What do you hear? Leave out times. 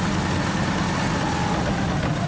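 Rebuilt Pratt & Whitney R-1830 fourteen-cylinder twin-row radial aircraft engine firing up and running loudly on a test stand, turning a four-blade propeller.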